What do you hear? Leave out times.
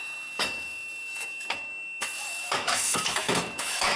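Automated test bench's grippers and slides handling steel steering racks: a run of irregular mechanical clicks and clacks, over a faint steady high tone.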